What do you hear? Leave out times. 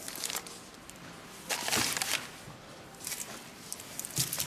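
Groceries being set down on a supermarket checkout conveyor belt: a few knocks and rustles of packages.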